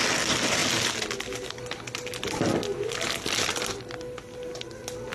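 Paper and crinkly plastic packaging rustling as they are handled, a sealed plastic wrapper around a rolled microfiber yoga towel among them. One sharp knock comes a little before halfway.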